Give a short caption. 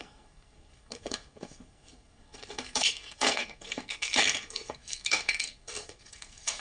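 Loose metal screws clinking and rattling as a hand rummages through a container of them.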